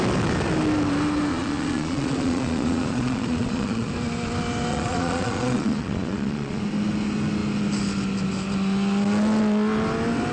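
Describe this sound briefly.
BMW S1000RR's inline-four engine at racing speed, heard from onboard with wind rush.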